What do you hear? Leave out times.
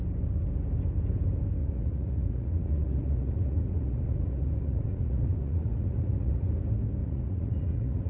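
A moving bus's engine and road noise, a steady low rumble.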